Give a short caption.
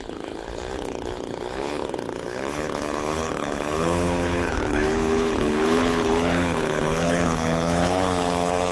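Gas engine of an 89-inch Slick 3D aerobatic radio-control plane, a DA-60, its pitch swinging up and down quickly as the throttle is worked through hovering and aerobatic manoeuvres.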